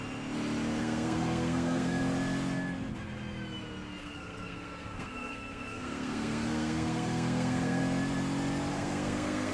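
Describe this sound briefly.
Race car engine heard from inside the cockpit, accelerating hard through the gears.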